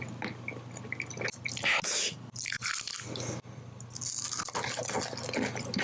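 Close-miked wet mouth sounds: a run of small lip and tongue clicks and smacks, with a louder burst about two seconds in and denser clicking in the second half.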